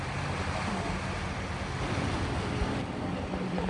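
Turbulent water of the Severn Bore tidal surge pushing up the river, a steady noisy wash with wind on the microphone and a steady low engine hum underneath.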